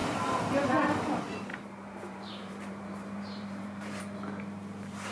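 A steady wash of outdoor noise with indistinct voices, which stops about one and a half seconds in. A quieter indoor stretch follows, holding a steady low hum and a few faint clicks.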